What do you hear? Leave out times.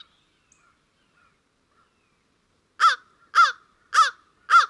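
Bird calls in a repeating pattern.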